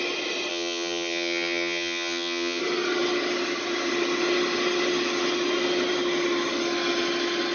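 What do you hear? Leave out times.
Cheap handheld car vacuum cleaner running steadily. Its small DC motor, like a slightly larger Tamiya hobby motor, spins a fan, giving an even whine over the rush of air.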